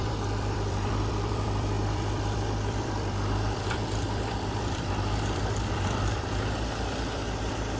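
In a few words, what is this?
diesel engine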